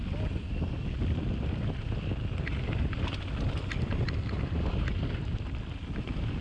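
Wind buffeting the microphone of a mountain bike's point-of-view camera while riding, over the rumble of knobby tyres on a dirt trail, with scattered light clicks and rattles from the bike.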